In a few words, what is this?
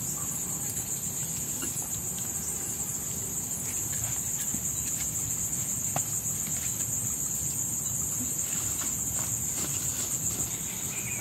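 insects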